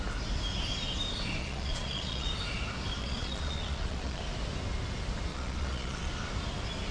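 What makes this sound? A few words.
bird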